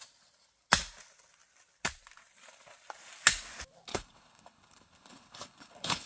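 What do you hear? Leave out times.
Long-handled hoe chopping into soil again and again.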